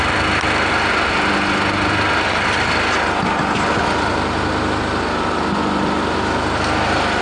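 A steady motor-like hum, with a few light clicks and knocks about a half and three and a half seconds in.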